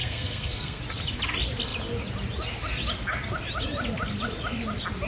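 Several small birds chirping and twittering together, with a quick run of about seven short repeated notes in the middle, over a steady low background rumble.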